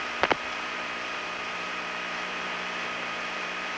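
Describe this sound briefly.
Steady fan hum with hiss and several fixed tones, as from cabin ventilation fans.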